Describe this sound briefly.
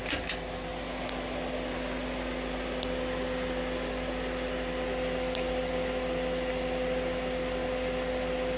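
Steady electrical hum and whir with a thin whine, from a space heater running alongside a spinning Harbor Breeze Builders Best 52-inch ceiling fan.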